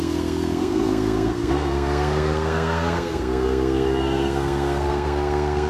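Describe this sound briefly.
Single-cylinder sport motorcycle engine running under way.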